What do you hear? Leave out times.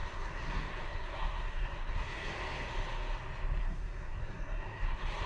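Wind buffeting an action camera's microphone on a moving bicycle, a steady rushing with heavy low rumble, mixed with the tyres rolling on asphalt.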